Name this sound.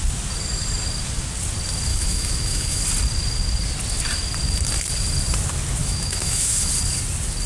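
insect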